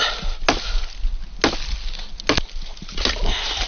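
Wood being chopped: five sharp, separate strokes, roughly one a second, as pieces are cut off a tree for firewood.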